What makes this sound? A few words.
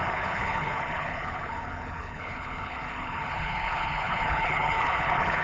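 motorboat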